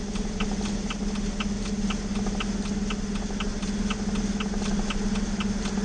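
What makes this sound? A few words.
flasher relay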